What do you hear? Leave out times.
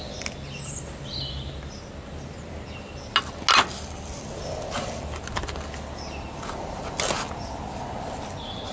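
Tin snips cutting a thin tin can into strips.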